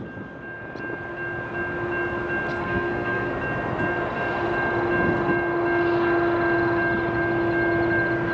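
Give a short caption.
Diesel freight locomotive's horn held in one long steady chord, growing gradually louder as the train approaches.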